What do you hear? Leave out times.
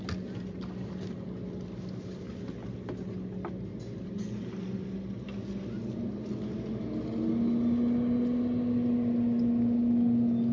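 A boat engine running steadily as a low hum.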